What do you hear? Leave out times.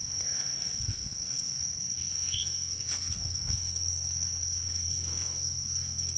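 Outdoor ambience: a steady, high-pitched insect drone.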